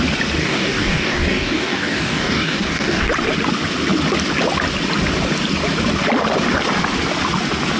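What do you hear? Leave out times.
Kayak paddle strokes in calm sea water: the blades dip and pull, and water drips and splashes off them at each stroke, with a trickle of water along the hull.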